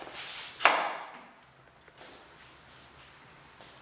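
Hand tools being handled at a workbench: a few light knocks, then one sharp knock with a short ring about a second in, after which only faint room sound remains.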